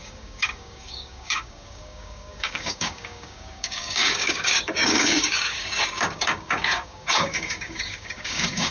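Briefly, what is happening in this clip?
Hand work on metal machine parts and tools: irregular clusters of clinks, knocks and scraping rubs, with quiet gaps between.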